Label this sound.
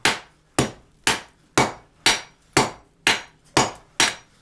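hammer on anvil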